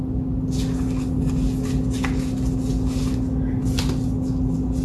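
A deck of reading cards being shuffled and handled by hand: soft papery rustling with a few sharper card flicks, over a steady low hum.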